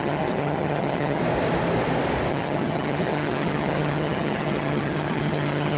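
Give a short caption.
TTC subway train pulling into the station platform: a steady rumble of the cars rolling past with a low hum, slowing to a stop.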